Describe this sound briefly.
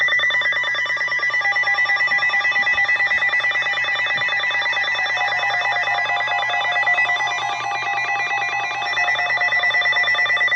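A First Alert weather alert radio sounds for a severe thunderstorm warning. First comes a short burst of warbling data tones.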